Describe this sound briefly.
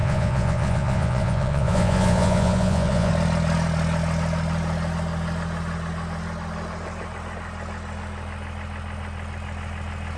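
First-gen Dodge Ram's Cummins diesel idling steadily, its exhaust running out a hood stack capped with a galvanized metal trash can.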